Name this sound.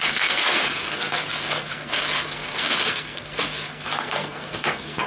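bubble wrap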